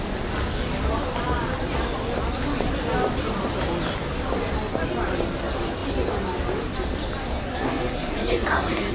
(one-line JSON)
{"title": "cologne, hohe strasse, mittags", "date": "2008-07-08 16:21:00", "description": "shopping atmosphäre mittags auf der einkaufsmeile hohe strasse, schritte, stimmen, boutiquenmusiken\nsoundmap nrw: social ambiences/ listen to the people - in & outdoor nearfield recordings, listen to the people", "latitude": "50.94", "longitude": "6.96", "altitude": "67", "timezone": "Europe/Berlin"}